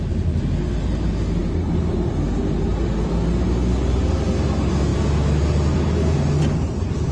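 WW2 DUKW amphibious truck's GMC straight-six petrol engine running steadily, heard from the open driver's cab.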